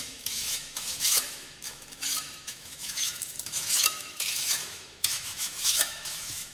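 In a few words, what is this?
trowel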